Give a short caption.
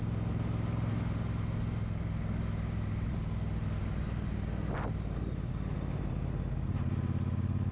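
Vehicle engine running steadily on the move, a loud low drone whose pitch shifts a little a few times.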